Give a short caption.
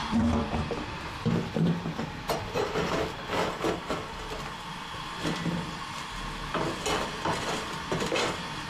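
Hot charcoal embers being pushed and spread over the lid of a large aluminium cooking pot with a metal tool: repeated scraping and clinking of tool and coals on the metal lid.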